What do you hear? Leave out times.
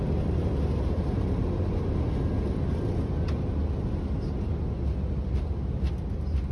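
Airbus A320 rolling out on the runway after touchdown, heard inside the cockpit.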